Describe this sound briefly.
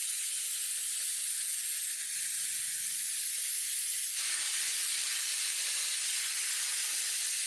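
An air-powered spray glue gun hisses loudly as it sprays contact adhesive onto an upholstered door panel.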